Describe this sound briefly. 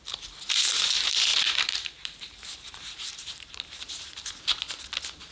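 Thin plastic disposable gloves crinkling in about six short bursts as gloved hands fold and press pastry dough edges over sliced strawberries, with small sticky clicks of the dough among them.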